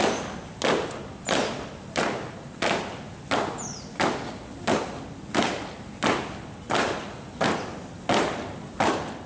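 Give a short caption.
Marching footsteps of a squad stamping in unison on hard pavement.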